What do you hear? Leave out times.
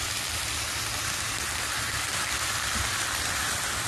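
Butterflied conger eel fillets frying on a hot flat griddle plate.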